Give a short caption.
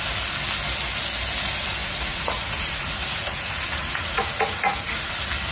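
Ground chili, shallot and garlic paste sizzling steadily in oil in a nonstick wok as a wooden spatula stirs it.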